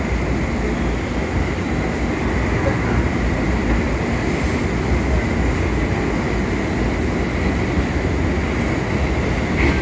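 A train moving along the station tracks: a steady rumble of wheels and running gear with a faint high whine over it, and a few sharp clacks about nine seconds in.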